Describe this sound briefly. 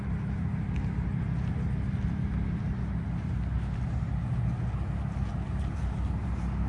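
Ferrari SF90 Spider's twin-turbo V8 idling, a steady low rumble.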